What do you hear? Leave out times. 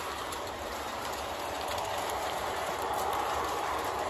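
O gauge model train running along the track: a steady whirring rumble from the motor and wheels, with light scattered clicks as the wheels pass over the rail joints.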